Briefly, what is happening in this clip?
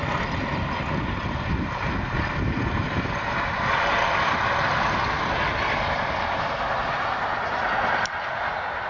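Distant Class 31 diesel locomotive hauling a test train, a low rumble with wind on the microphone.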